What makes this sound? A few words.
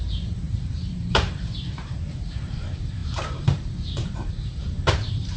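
burpees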